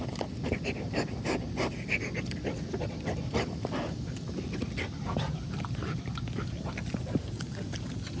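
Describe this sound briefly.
A dog panting close by and chewing grass, faint, with scattered small crunching clicks and rustles.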